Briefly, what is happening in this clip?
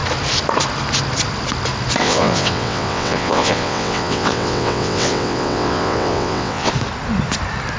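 Tennis balls being struck by rackets and bouncing on a hard court during a baseline rally.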